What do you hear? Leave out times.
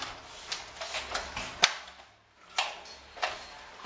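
Rustling handling noise from a handheld camera, with scattered sharp clicks and knocks.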